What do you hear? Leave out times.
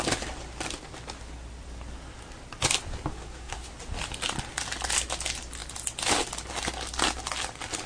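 Foil trading-card pack wrappers crinkling and tearing as football card packs are opened by hand, in irregular crackles.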